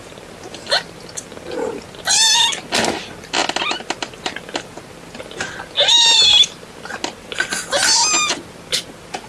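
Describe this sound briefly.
Kittens a little over two weeks old mewing.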